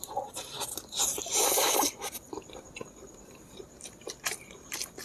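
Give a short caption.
Close-miked chewing of food, with many sharp crunches from biting crisp raw vegetables. Two short, louder noisy bursts come later.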